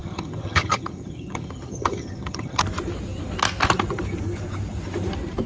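Hard plastic toy car parts clicking and tapping as the chassis and body shell are handled and fitted together: a few scattered sharp clicks, the loudest just before three and a half seconds in.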